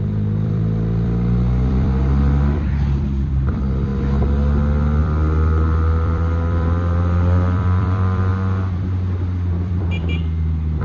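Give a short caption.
Motorcycle engine through a raw, open exhaust, heard from the rider's seat while riding: the engine note climbs as it accelerates and drops back as the throttle eases and gears change, several times over.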